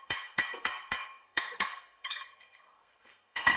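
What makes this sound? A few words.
plate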